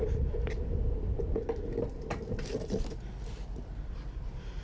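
Longboard wheels rolling over brick and concrete paving: a low rumble with a steady hum and a few sharp clicks, getting quieter after about three seconds.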